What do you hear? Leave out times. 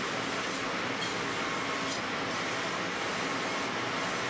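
C.R. Onsrud F98HM25 hybrid mill's spindle and cutter milling Ren foam tooling board on a 5-axis toolpath: a loud, steady machining noise with a faint steady hum and scattered short ticks.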